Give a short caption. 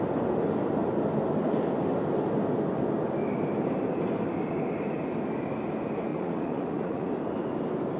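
Subway train running past a platform.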